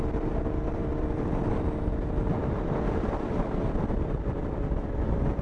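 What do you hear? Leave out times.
Motorcycle cruising at highway speed: steady engine drone under heavy wind rush on the microphone.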